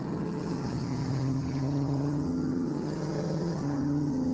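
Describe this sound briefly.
A CW 140 pit bike's single-cylinder four-stroke engine at racing pace, heard from onboard: the revs rise and fall through the corners, with several sudden dips at gear changes. Wind noise runs underneath.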